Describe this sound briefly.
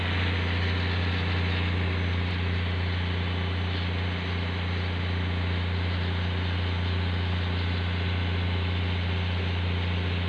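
Boat engine running steadily at sea, a constant deep drone that holds the same pitch throughout.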